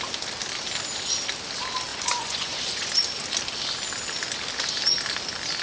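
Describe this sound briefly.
Light rain falling on a stone wall and leaves: a faint, steady hiss with scattered sharp drop ticks.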